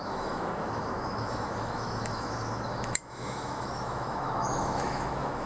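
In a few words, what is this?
lighter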